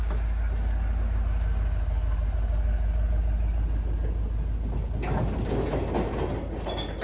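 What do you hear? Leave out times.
Ford F350 Super Duty's 7.3-litre gas V8 running low as the truck pulls slowly past, the rumble growing louder as it nears.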